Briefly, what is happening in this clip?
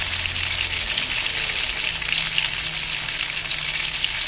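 A thick piece of cá kẽm fish sizzling steadily in hot oil in a non-stick frying pan, with a constant fine crackle of spitting fat.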